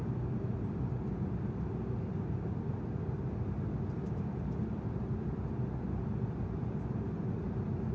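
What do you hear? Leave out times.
Embraer E190 airliner in flight, heard inside the cabin at a window seat: the steady, deep rush of its twin turbofan engines and the airflow over the fuselage, with a faint even hum.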